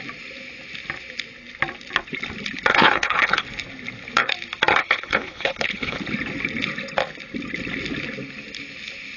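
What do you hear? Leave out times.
Scuba diver's breathing through a regulator heard underwater.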